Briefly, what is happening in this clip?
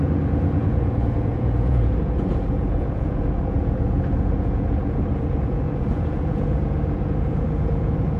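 Mercedes-Benz Citaro bus's OM906LA six-cylinder diesel heard from the rear of the saloon.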